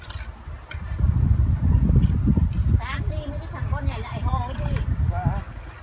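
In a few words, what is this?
speech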